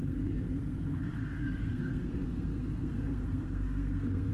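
Thunder rumbling as a low, steady rumble through a rural ambience recording, with a faint higher-pitched sound about one and a half seconds in.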